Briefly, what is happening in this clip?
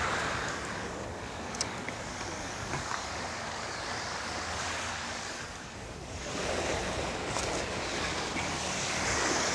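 Small waves breaking and washing up onto a sand beach.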